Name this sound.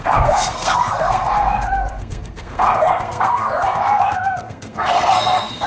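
dog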